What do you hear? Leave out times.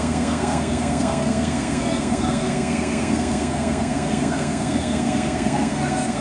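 Hand-held electric drill running steadily with a low hum, with a few faint clicks.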